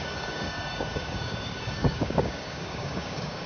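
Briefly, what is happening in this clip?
Steady jet-turbine roar and whine from airliners on the airport apron, with several thin high tones held throughout. A few sharp knocks stand out.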